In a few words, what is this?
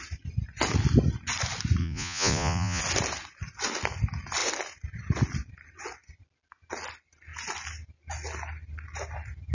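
footsteps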